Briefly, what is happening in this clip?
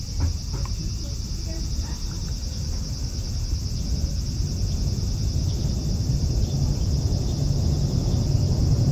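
A steady, high-pitched chorus of insects.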